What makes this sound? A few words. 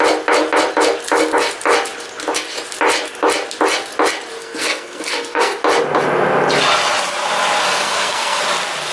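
chopping, frying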